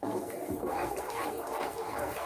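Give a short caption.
Wooden spatula stirring a wet mixture of milk, ghee and milk powder in a ceramic nonstick pan: faint, irregular wet stirring strokes.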